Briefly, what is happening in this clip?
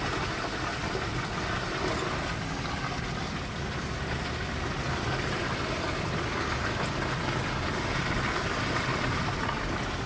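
Off-road SUV engines (Mitsubishi Pajero Sport and Toyota Land Cruiser Prado) running under load as the 4x4s drive through deep mud, with the tyres churning and splashing.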